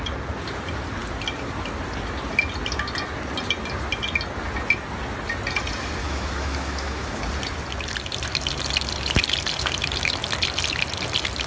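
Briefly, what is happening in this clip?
Battered banana flower deep-frying in hot oil.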